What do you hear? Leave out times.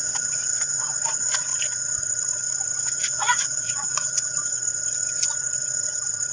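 A steady high insect drone.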